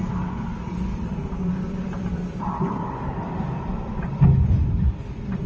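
Steady low hum in an enclosed racquetball court, with a few faint sharp knocks of the racquetball and a dull low thump about four seconds in.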